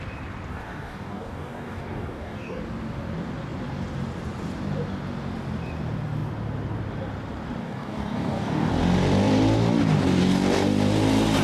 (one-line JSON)
{"title": "Dublin, Valdivia, Los Ríos, Chili - LCQA AMB VALDIVIA RESIDENTIAL EVENING CAR PASSING DOGS BARK MS MKH MATRICED", "date": "2022-08-25 19:30:00", "description": "This is a recording of a street located in Valdivia during evening. I used Sennheiser MS microphones (MKH8050 MKH30) and a Sound Devices 633.", "latitude": "-39.84", "longitude": "-73.24", "altitude": "16", "timezone": "America/Santiago"}